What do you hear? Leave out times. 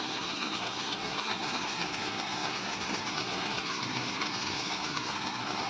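Mahindra Yuvo 575 DI tractor's diesel engine running steadily under load, together with the mechanism of the front-mounted reaper binder it drives, as it cuts wheat and ties it into bundles.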